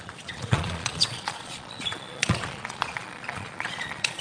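Table tennis rally: the ball clicking sharply off the bats and table in quick succession. Short high squeaks and a couple of heavier thumps from the players' footwork are mixed in.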